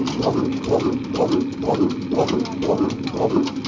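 Old black horizontal diesel engine running at a slow, steady speed, beating about three times a second.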